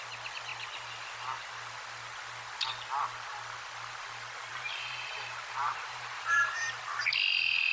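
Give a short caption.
Wild birds calling around the nest.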